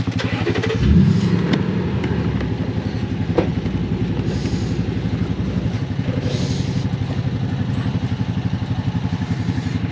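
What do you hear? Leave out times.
Gas pressure washer's small engine running steadily at a constant speed, with brief hissing bursts of spray now and then.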